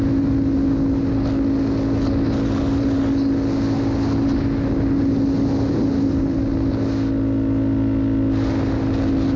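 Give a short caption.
Yamaha Raptor 700R's single-cylinder four-stroke engine running at a steady cruising speed, its pitch holding nearly constant throughout.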